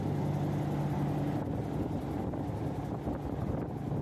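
Cummins ISM inline-six diesel engine running steadily in the truck, a constant low hum with mechanical clatter over it.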